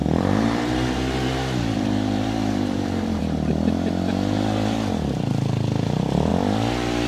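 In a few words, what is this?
dirt bike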